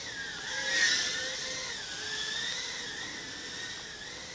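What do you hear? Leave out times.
Micro FPV drone's motors and propellers whining, the pitch wavering up and down with the throttle, with a handful of brief louder surges. Picked up by the drone's own onboard microphone over a constant hiss.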